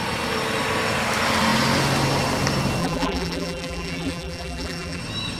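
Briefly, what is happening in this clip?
A vehicle passing by.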